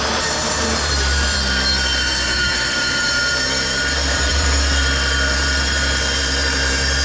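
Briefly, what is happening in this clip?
Plunge-cut track saw running along its guide rail through a sheet of plywood, a loud steady whine with the blade cutting.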